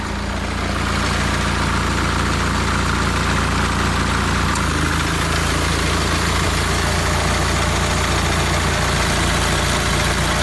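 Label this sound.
diesel engine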